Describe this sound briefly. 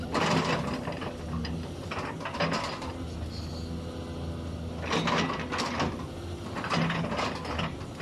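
Caterpillar 320D L tracked excavator's diesel engine running under load, with repeated sharp cracks and knocks as its bucket digs into and tears out tree roots and stumps.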